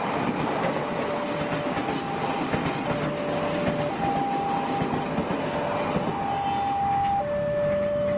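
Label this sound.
level crossing alarm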